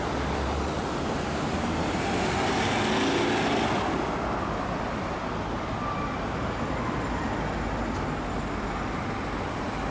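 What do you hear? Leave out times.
Road traffic: engines and tyre noise of vehicles in slow city traffic.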